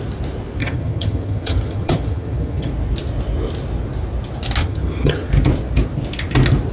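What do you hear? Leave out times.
Irregular light clicks and snaps of plastic LEGO bricks being handled and pressed together.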